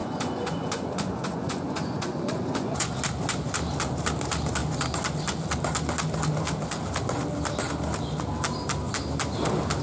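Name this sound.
hand fan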